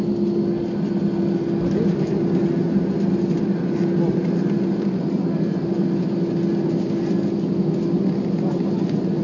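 Jet airliner cabin noise while taxiing after landing: a steady engine hum with two steady low tones, heard from inside the cabin.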